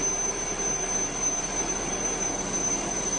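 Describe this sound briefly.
Helicopter turbine engines running on the apron.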